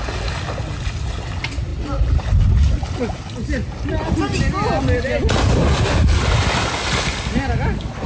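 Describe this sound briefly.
Distant voices and calls of people swimming in a river, heard over a low rumble of wind on the microphone.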